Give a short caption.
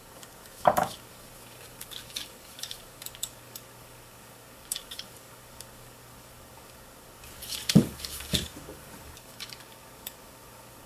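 Handling of a РМГ-1 head demagnetizer's plastic housing and a screwdriver on a table: scattered small clicks, taps and knocks.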